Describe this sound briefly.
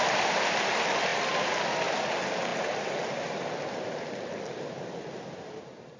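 Large crowd applauding.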